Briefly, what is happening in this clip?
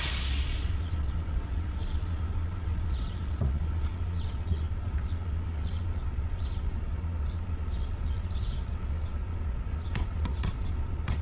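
Basketball bouncing on an asphalt driveway.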